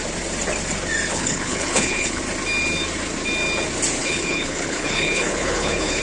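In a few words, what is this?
forklift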